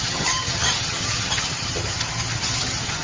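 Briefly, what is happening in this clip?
Hiroshima-style okonomiyaki, noodles and cabbage frying on a hot teppan griddle with a steady sizzle.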